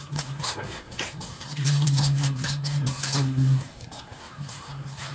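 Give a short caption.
Hand plastering with sand-and-cement mortar: a trowel scraping and tapping against the wet mortar.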